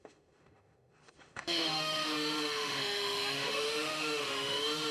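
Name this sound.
chainsaw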